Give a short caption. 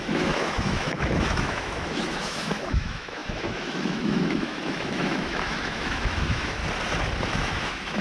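Wind rushing over the microphone of a chest-mounted action camera while skiing downhill, mixed with Head alpine skis hissing and scraping over packed snow. The sound surges and fades with the turns.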